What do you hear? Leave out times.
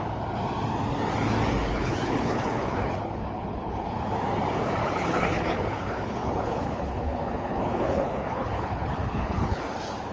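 Interstate highway traffic.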